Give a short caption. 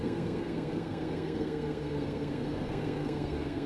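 Cummins ISC 8.3-litre diesel engine of a Nova Bus RTS transit bus running under way.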